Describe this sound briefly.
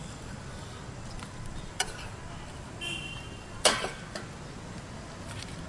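Utensils and dishes clinking and knocking at a street food stall, with a few sharp knocks and a brief ring, over steady road-traffic noise.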